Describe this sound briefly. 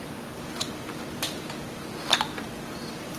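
Carving knife cutting into a small wooden figure.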